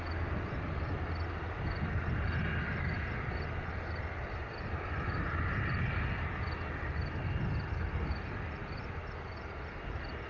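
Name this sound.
airplane engine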